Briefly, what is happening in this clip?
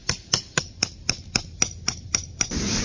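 Metal camping gear clinking and jangling as it is handled, with scattered sharp clicks.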